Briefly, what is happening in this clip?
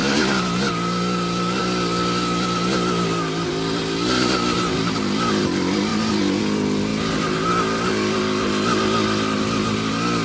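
Kawasaki KMX125 single-cylinder two-stroke dirt bike engine running under way on a trail, its note rising and falling with the throttle.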